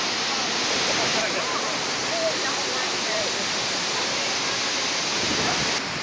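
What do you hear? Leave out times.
Kuang Si Falls.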